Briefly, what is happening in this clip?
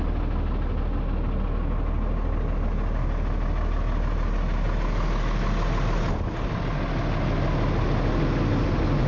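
Peterbilt 340 truck's diesel engine idling steadily, heard close at the open engine bay.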